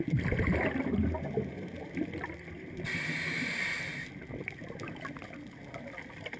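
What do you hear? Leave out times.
Scuba diver breathing through a regulator underwater.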